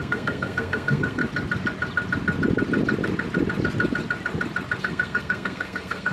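The single-cylinder diesel engine of a two-wheel power tiller idling with a steady, even knock, about seven or eight beats a second. A few rougher scraping noises rise around the middle as an iron bar is worked through the mud at the wheels.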